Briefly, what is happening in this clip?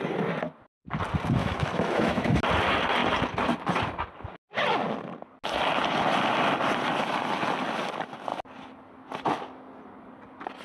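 Unboxing handling sounds: a knife slicing through packing tape on a cardboard box, with cardboard and packaging scraping and rustling.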